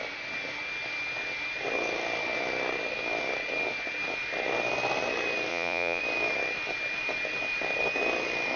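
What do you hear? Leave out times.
Electric hand mixer running steadily, its beaters churning a creamed butter, sugar, egg and sour-cream batter in a metal bowl, with a constant high motor whine over a rough churning noise that swells and eases.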